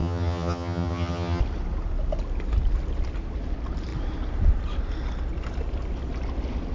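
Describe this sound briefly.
Wind buffeting the microphone in a steady low rumble, over the wash of small waves lapping against the jetty's rocks.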